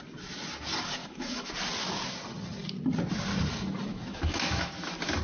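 Damp cloth scrubbing the inside of an air fryer's cooking chamber, an uneven run of rubbing strokes as grease is wiped off.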